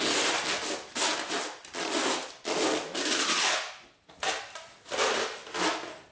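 Clear plastic shrink-wrap film crinkling and rustling as it is folded over a cardboard firework box and pressed flat by hand, in a series of short swells of crackly noise.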